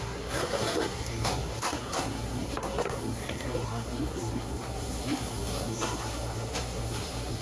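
Short clicks and knocks of a small ceramic bowl and wooden chopsticks being handled and set down on a wooden table, over a steady low hum.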